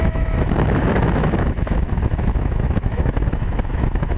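Wind buffeting and road noise from a car driving fast with a window open, a steady, heavy rumble. A brief high tone sounds at the very start.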